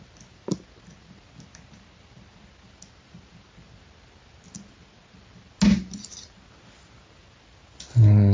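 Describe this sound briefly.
Lock-picking tools clicking and tapping in a Potent 5-pin dimple-profile padlock as it is picked open: scattered light clicks.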